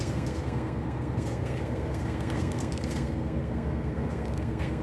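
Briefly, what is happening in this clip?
Interior of a Renault Citybus 12M city bus on the move: a steady engine and drivetrain drone.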